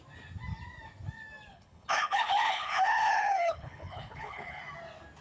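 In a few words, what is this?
rooster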